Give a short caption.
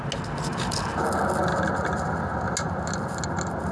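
Small metallic clicks and light scrapes of a magnetic pickup tool against the starter's mounting bolt and housing as the bolt is drawn out.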